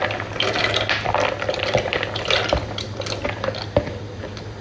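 Penne pasta tipped from a plastic bowl into a pot of boiling water: a run of splashes and light knocks for about four seconds, then quieter bubbling of the water.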